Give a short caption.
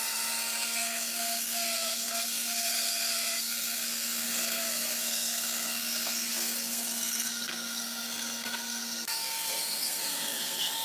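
Table saw running and ripping wooden boards into strips: a steady blade hum under the rasp of the cut, in several separate stretches.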